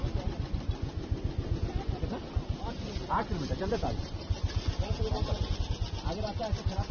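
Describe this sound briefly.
Royal Enfield Bullet's single-cylinder engine running under way.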